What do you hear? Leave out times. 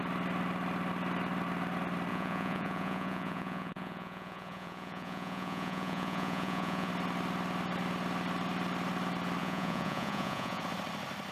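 The engine of a small home-built tractor running steadily while it pulls a miniature slurry tanker.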